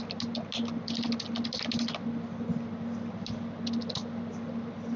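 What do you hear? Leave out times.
Typing on a computer keyboard.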